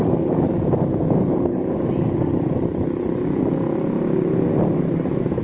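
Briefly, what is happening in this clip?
Motor scooter running at riding speed, heard from the rider's seat.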